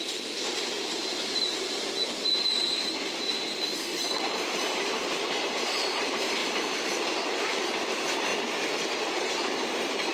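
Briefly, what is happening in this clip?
A JR Freight EF210 electric locomotive and a long container train pass close by on curved track.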